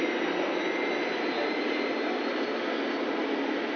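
Radio-controlled scale model trucks running: a steady mechanical hum with a thin high whine that rises slightly, echoing in the hall.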